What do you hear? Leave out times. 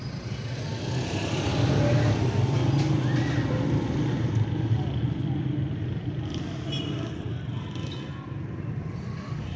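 Busy street ambience: a steady low hum of vehicle engines and traffic, with people talking in the background.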